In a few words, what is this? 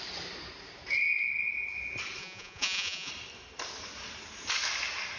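whistle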